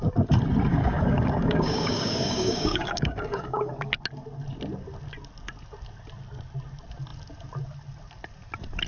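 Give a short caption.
Scuba diver breathing underwater through a regulator: short hissing inhalations alternating with longer low rushes of exhaled bubbles, about five breaths in all.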